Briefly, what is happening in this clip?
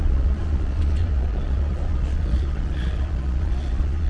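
Steady low engine rumble on board a 50-foot motor cruiser, even and unchanging.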